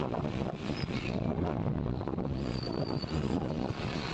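Loud, steady wind buffeting on the microphone of a motorcycle riding at speed, mixed with the motorcycle's running noise.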